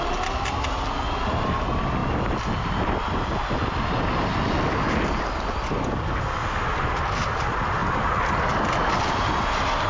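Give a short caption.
Yugen RX11 electric scooter riding.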